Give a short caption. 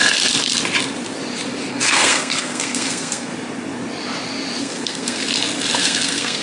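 Chunky homemade potting mix, with charcoal in it, being scooped and pressed into a clear plastic pot around a cutting's roots, in about four short bouts of handling.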